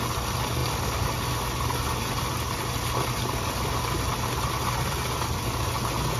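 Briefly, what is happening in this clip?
Pond pump and water circulation running steadily: a low hum under an even rushing hiss.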